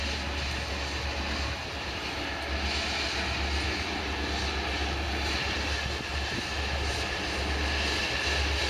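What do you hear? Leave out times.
Two GM-EMD diesel locomotives working in multiple, NOHAB-built CFL MY 1146 and 1807, running under power at the head of a cement train. Their two-stroke engines make a deep, steady drone that grows louder as they approach.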